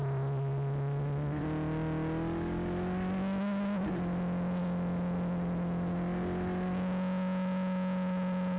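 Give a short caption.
Formula 3 race car engine at full throttle.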